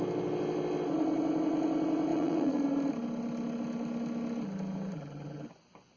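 Electric cooling-fan motor under PWM control whining with a steady tone. The pitch steps down about four times as the duty cycle is turned down and the motor slows, then the sound stops about five and a half seconds in.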